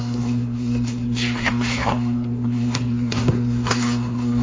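Pages of a hardcover picture book being turned by hand: light paper rustling and brushing in short scattered bursts, over a steady low hum.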